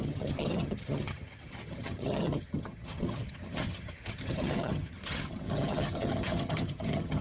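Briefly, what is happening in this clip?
Pebbles crunching and clattering underfoot as a person walks across a shingle beach hauling a plastic fishing kayak over the stones, in irregular bouts of crunches.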